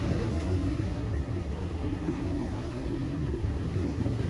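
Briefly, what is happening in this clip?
BNSF intermodal freight train's cars (trailers on flatcars and double-stack containers) rolling past: a steady rumble of steel wheels on rail with a steady low hum running through it, swelling a little as each group of cars goes by.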